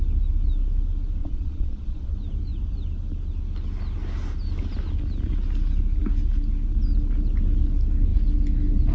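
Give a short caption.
Domestic cat purring, a low steady purr heard close up.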